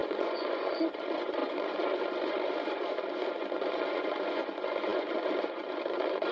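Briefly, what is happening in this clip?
Shortwave static and hiss from an Icom communications receiver's speaker in AM mode as it is tuned across the 7 MHz band between stations, with faint steady whistles running through the noise.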